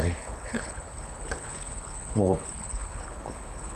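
Crickets chirping steadily in a high, even trill as a night-time background, with one short voice sound about two and a half seconds in.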